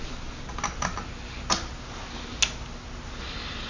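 A few faint, light metal clicks about a second apart: small steel cap screws and the collet chuck being handled at a stopped lathe.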